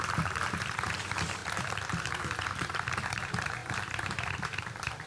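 Audience applauding, the sound of many hands clapping together, dying away near the end.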